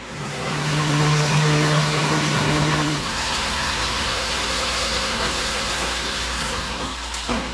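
Corded electric sheet-metal shear running and cutting through sheet steel: a loud, steady hissing cut over a motor hum. Its pitch falls as the motor winds down about six and a half seconds in, and two sharp knocks follow near the end.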